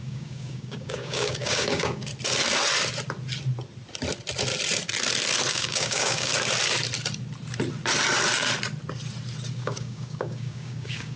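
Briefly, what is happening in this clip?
A cardboard shoe box and its tissue paper being opened and handled.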